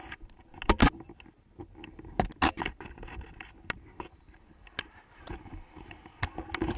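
Steady wind noise on an action camera's microphone, with repeated sharp clicks and knocks from paragliding harness buckles, carabiners and the camera mount being handled.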